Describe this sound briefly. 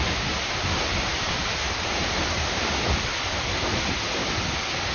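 A tall waterfall plunging down a rock face onto boulders and a pool: a steady, even rush of falling water with no change throughout.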